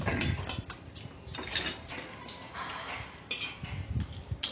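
Metal spoons clinking against ceramic plates and bowls as people eat, a handful of short separate clinks about a second apart.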